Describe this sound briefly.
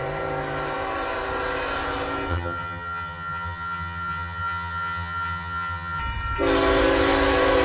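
Diesel freight locomotive's multi-chime air horn blowing the grade-crossing signal: two long blasts, a short one and a long one.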